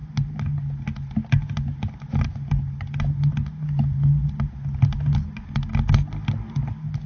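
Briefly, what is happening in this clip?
Raindrops striking a GoPro dome housing.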